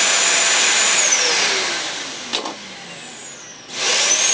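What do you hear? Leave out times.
Wet-and-dry vacuum cleaner sucking powder through a robot-held hose, running steadily with a high motor whine.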